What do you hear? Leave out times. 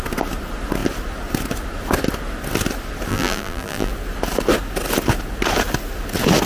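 Footsteps crunching on snow, as uneven short crunches over a low steady background rumble.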